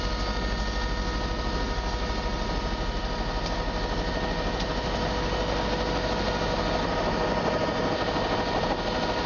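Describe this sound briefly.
A tour helicopter running on the ground with its rotor turning. A steady turbine whine sits over the fast low chop of the blades and the rush of the rotor wash.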